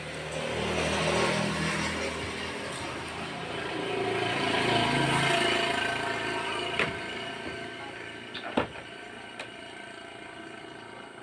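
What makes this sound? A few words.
vehicle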